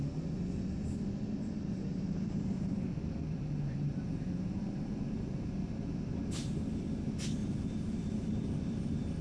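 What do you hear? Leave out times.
Inside the cabin of a MAN 18.310 city bus: its compressed-natural-gas engine drones with the Voith automatic gearbox, the pitch rising and falling as the bus speeds up and slows, mixed with road rumble.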